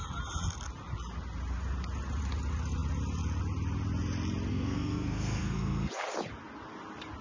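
A deep rumble whose pitch rises steadily over several seconds, then cuts off suddenly about five and a half seconds in, followed by a quick whoosh.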